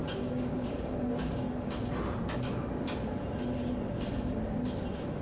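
Rotary encoder knob on a Schlöder CWG 1500 surge generator's front panel being turned, clicking through its detents in irregular ticks, a few a second, over a faint steady hum.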